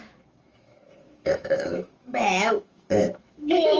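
Burping after eating a lot of mango: a few short pitched, wavering sounds about half a second apart, with laughing near the end.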